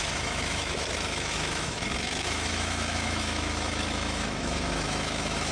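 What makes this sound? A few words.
UTV engine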